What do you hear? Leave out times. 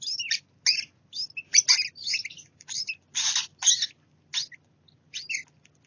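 Parrotlet chicks begging while an adult feeds them: rapid high-pitched chirps and squeaks in quick runs, almost without pause.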